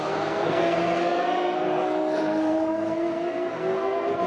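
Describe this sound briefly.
Ferrari XX-programme track cars (FXX, 599XX, FXX K) with V12 engines running hard at racing speed. The engine note climbs through each gear and drops sharply at every upshift, about a dozen times.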